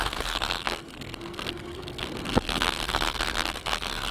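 Bicycle rolling along an unpaved road: tyres crunching over the loose surface, the bike and camera rattling, and wind on the microphone. The noise eases for about a second partway through, and there is one sharp click about two and a half seconds in.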